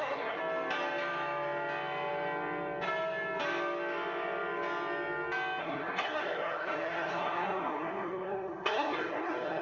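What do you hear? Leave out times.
Peal of church bells, the eight-bell ring in C cast by Pasquale Mazzola in 1879, all swinging together in a full peal (distesa). The strokes overlap irregularly and the ringing tones hang on between them.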